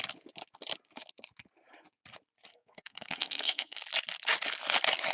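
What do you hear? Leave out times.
Trading-card pack wrapper crinkled and torn open by hand, in two long bouts of crackling.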